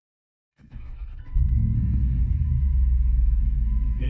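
Steady low rumble inside a parked car's cabin: the engine idling with the heater fan on full blast. It cuts in suddenly about a second in and grows louder half a second later.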